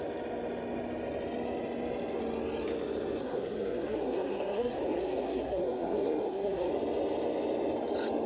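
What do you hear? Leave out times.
Traxxas TRX-4 RC crawler driving, its electric motor and gears whirring steadily with some rattle and scrape.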